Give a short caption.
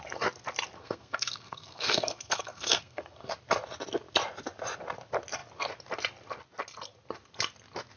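A person eating chicken and mutton biryani by hand, chewing close to the microphone.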